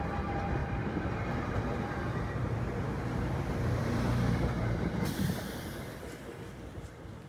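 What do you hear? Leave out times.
Passenger train rolling past close by, a heavy, steady low rumble of wheels on rail.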